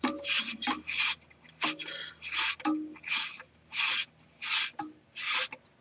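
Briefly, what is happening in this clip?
A toilet float rod being screwed by hand into the plastic cap on the fill valve lever.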